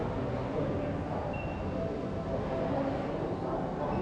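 Steady murmur of many visitors talking at once in a busy exhibition hall.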